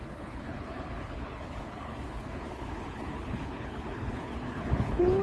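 Steady low rumbling noise, with a person's voice making a short drawn-out sound near the end.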